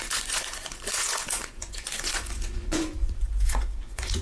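Foil wrapper of a Pokémon Vivid Voltage booster pack crinkling as it is opened and handled, dense for about two seconds, then a few light clicks and rustles as the stack of cards is handled.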